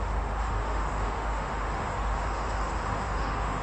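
Steady outdoor background noise with a low rumble, and a small bird giving a quick run of short high chirps past halfway, then a brief high whistle near the end.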